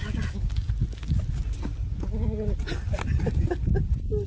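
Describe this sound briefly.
Goats bleating several times.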